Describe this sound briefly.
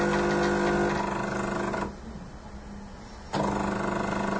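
Jura GIGA XJ9 bean-to-cup coffee machine making two espressos.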